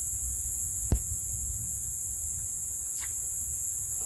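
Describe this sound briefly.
Steady high-pitched chorus of crickets and other insects, over a low rumble.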